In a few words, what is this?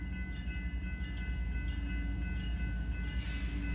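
train horn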